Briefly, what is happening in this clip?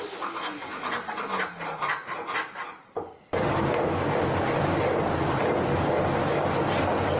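Small metal shoulder plane shaving a sapele hardwood block in repeated short strokes.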